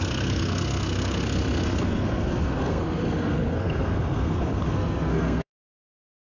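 Farm tractor's diesel engine running steadily under way, heard from the driver's seat as a low, even hum. It cuts off suddenly near the end, leaving silence.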